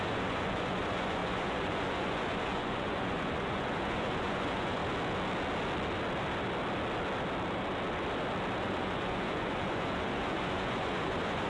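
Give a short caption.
Motor and propeller of an RC model airplane in flight, heard through its onboard camera's microphone as a loud, steady, harsh rush with a faint constant hum. The pitch holds steady throughout.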